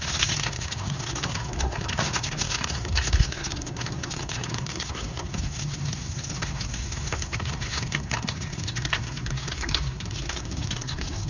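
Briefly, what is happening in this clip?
Fat and juices sizzling and crackling on hot charcoal under a rotisserie chicken in a charcoal kettle grill: a steady hiss with many small crackles, over a steady low hum.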